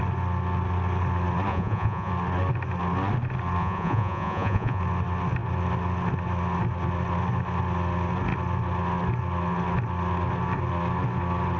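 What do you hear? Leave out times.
Offshore racing powerboat's engine running hard at speed, a steady loud drone heard from on board.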